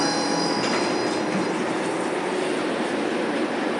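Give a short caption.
Cabin noise inside a Volvo B9TL double-decker bus under way: steady diesel engine and road noise, with scattered short high-pitched squeaks and rattles from the cabin.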